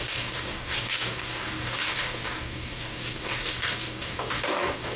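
Classroom handling noises: a scatter of short clicks and paper rustles over a steady low hum, with a louder, duller knock about four and a half seconds in.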